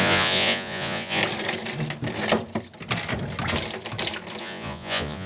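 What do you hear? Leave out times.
Water from a hose splashing and pattering over packed frost and slushy ice in a single-door refrigerator's freezer compartment, with many small clicks of dripping meltwater and shifting ice, as the freezer is defrosted.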